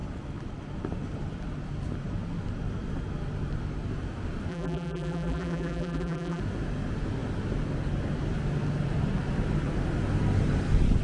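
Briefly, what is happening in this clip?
A motor vehicle's engine running with a steady low hum, growing gradually louder.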